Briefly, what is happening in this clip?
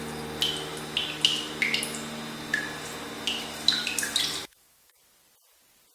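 Water dripping in quick, irregular plinks over a low steady hum.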